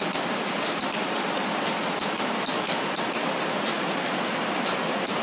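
Computer mouse button clicking, a dozen or so sharp clicks, many in quick pairs, spread irregularly over a faint steady hiss.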